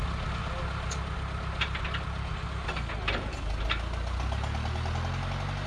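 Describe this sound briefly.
Engine of an old rough-terrain forklift running steadily as it lifts and carries a pickup truck.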